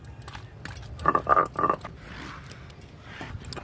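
An animal calling three times in quick succession, short pitched calls about a third of a second apart, starting about a second in, with light clicks of handling around them.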